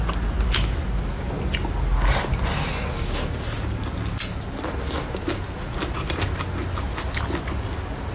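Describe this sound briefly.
Close-miked eating sounds: sweet potato glass noodles slurped and chewed, with many wet mouth clicks and smacks throughout.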